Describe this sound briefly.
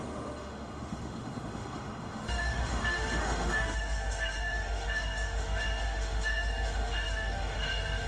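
Norfolk Southern diesel freight locomotives passing: the first locomotive's horn falls in pitch as it goes by.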